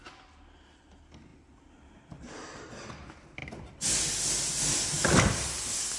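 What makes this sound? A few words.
plastic trim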